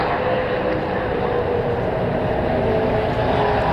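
Stock car engines droning steadily, several pitches held together.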